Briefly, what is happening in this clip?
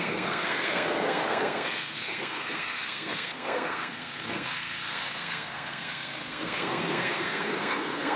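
A pressure washer's water jet hissing steadily as it blasts the rusty sheet-metal body of a 1965 VW Beetle.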